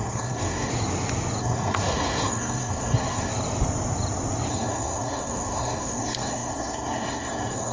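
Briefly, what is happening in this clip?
Steady high-pitched insect chorus of crickets.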